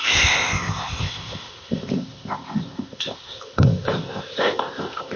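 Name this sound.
handling noise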